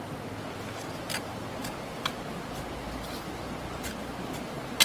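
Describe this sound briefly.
Metal hoe blade chopping into garden soil: a few sharp, irregular strikes.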